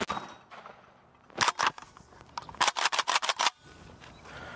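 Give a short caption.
A string of 12-gauge shots from a Kel-Tec KS7 pump-action bullpup shotgun, with the slide racked between them. The shots come in irregular groups.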